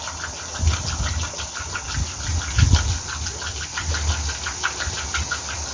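Petrol pouring from a plastic jerry can, gurgling and glugging in uneven low pulses with a fine trickle on top.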